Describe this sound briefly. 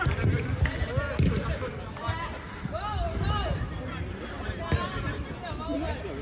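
A football being kicked during play: several short, sharp thuds.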